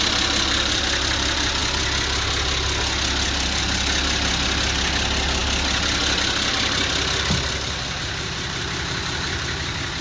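Nissan TD42 4.2-litre straight-six diesel idling steadily, heard through the open engine hatch inside the bus cab. A single knock comes about seven seconds in, after which the engine sound is quieter.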